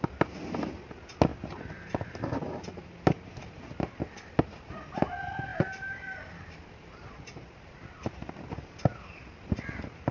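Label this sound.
embroidery needle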